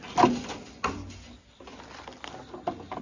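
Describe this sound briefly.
Pliers working a spring clamp on an old rubber hose on a small garden-tractor engine: scattered small metal clicks and scrapes.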